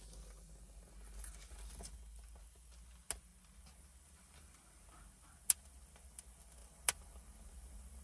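Kindling catching under a stack of split logs in a brick wood-fired oven: a few sharp, separate crackles of burning twigs over a steady low rumble.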